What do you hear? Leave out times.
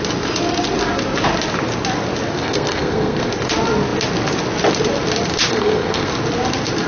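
Paniyaram batter frying in oil in the cups of a paniyaram pan: a steady sizzle with frequent sharp crackles and pops of spitting oil.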